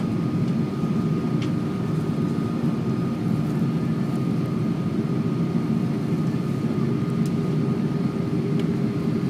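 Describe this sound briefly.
Steady cabin noise inside an Airbus A330-300 while it taxis: an even low rumble from the jet engines at taxi power, with a thin, steady high whine over it.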